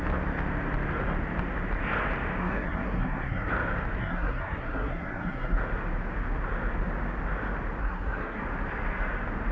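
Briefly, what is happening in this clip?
Loud, low wind buffeting and motion noise on a small handheld camera's microphone carried by a runner, with faint regular footfalls.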